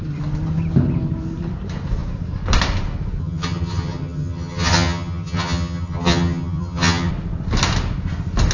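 Footsteps on long-span metal roofing sheets, each step a sharp popping crackle of the flexing sheet, about one every three-quarters of a second from about two and a half seconds in. A steady low hum runs underneath.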